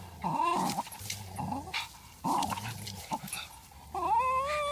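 Parson Russell Terrier and Greater Swiss Mountain Dog growling in a play tug-of-war over a rope toy. Low growls come in stretches, broken by short yips and whines, and a long steady whine starts about four seconds in.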